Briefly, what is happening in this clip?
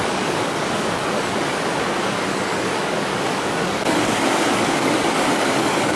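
A tall waterfall plunging onto rocks and into its pool: a loud, steady rush of falling water. Its loudness and tone shift abruptly a few times.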